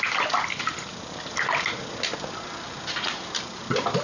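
Water splashing and dripping in a plastic water dish as a cat paws and scoops at it, in several short, irregular bursts.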